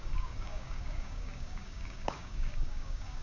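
A single sharp crack of a baseball striking about two and a half seconds in, over steady open-air background noise, followed near the end by a short shout of "Go!".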